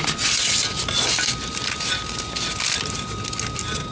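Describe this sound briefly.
Gloved hand handling a wiring harness, its plastic loom rustling and crinkling in irregular bursts, with a few sharp clicks.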